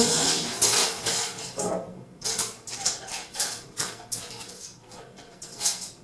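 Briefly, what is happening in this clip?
Scattered light clicks, clinks and taps of small hard painting tools being handled and set down.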